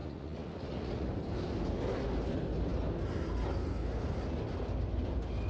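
Autorack freight cars rolling slowly past on the rails: a steady low rumble of wheels on track.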